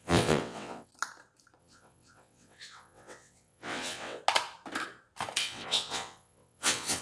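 Small plastic toiletry bottles and a clear plastic storage box being handled and set down on a countertop: irregular plastic knocks and clatters mixed with rustling.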